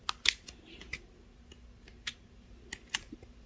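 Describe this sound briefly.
Stiff sticker-book pages being handled and turned: faint, scattered light clicks and paper ticks.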